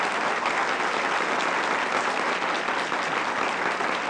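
Studio audience applauding steadily, welcoming a guest onto the show.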